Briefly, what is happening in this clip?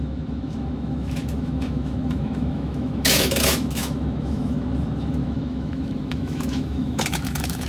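Prizm basketball cards and a wrapped card pack being handled on a tabletop.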